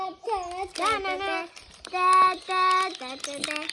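A child's voice singing a short wordless tune, with a few notes held steady for about half a second each.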